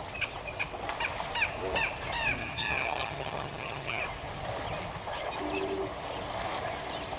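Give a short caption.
Birds calling.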